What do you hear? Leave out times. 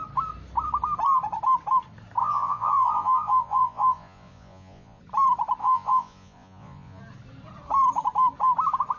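Zebra dove (perkutut) singing.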